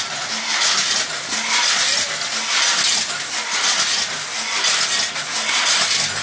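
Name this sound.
packaging machine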